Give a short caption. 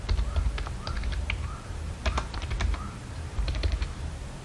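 Computer keyboard typing: irregular keystrokes in short runs as a line of code is entered.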